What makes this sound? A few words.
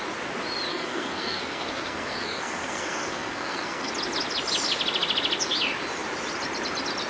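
birds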